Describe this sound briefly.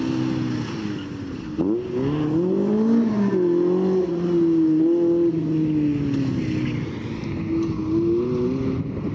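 Lotus Elise's swapped-in Honda K20A inline-four engine revving hard. Its pitch climbs and falls again and again as the car accelerates and lifts through the corners.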